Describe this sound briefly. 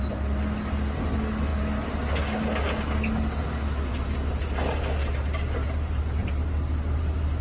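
Dump truck's diesel engine running steadily while the raised bed tips a load of soil and rock, with a few knocks and rattles as rocks tumble off the bed.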